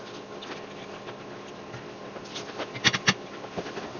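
Chewing and mouth noises of people eating chicken nuggets fast, with small scattered clicks and light handling of cardboard nugget boxes and sauce pots. A few sharper clicks come between two and three seconds in.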